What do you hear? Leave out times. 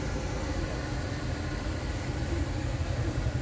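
Steady low rumble of a small packaged steam boiler's forced-draft burner firing, its blower running evenly without change.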